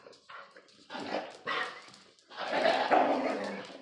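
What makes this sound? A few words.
dog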